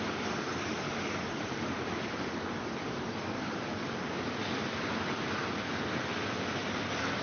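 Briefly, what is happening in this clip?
Several small electric table fans running at speed: a steady rush of moving air.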